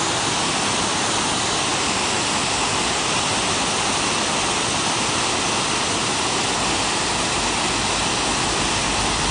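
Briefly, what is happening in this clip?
Waterfall: a steady rush of water pouring down a tiered cascade.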